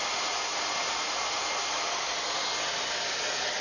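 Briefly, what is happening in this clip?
Hand-held hair dryer running steadily on hot air, blowing onto a radio's circuit board to soften the glue holding the LCD display's ribbon cable.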